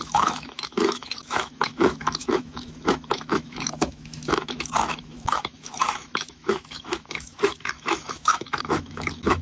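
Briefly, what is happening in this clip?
Close-miked chewing of a chalk block spread with a wet paste: dense crisp crunches, crackles and scraping grinds between the teeth, over a faint steady low hum.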